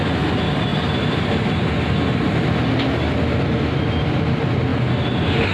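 Steady road-traffic noise: a continuous rumble and hiss of passing vehicles.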